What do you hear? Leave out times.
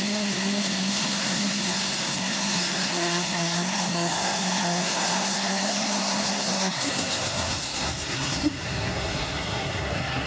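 Light Pro Stock turbocharged diesel pulling tractor running flat out under load, with a high steady turbo whine.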